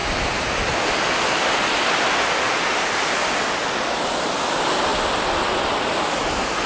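Mediterranean surf: small waves breaking and washing up a sandy beach, a steady rushing wash that eases a little near the end.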